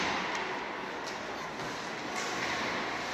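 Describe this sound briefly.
Ice hockey play in an indoor rink: skates and sticks on the ice under a general hum of the arena.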